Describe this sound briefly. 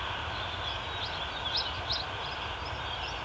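Steady rumble of a passenger train running away into the distance, slowly fading.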